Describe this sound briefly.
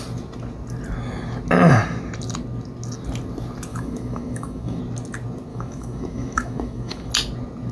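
A person chewing soft taro fudge close to the microphone, with many small wet mouth clicks.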